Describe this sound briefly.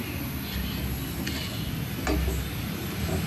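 Wooden spatula stirring thick pudding mix in a stainless steel pot.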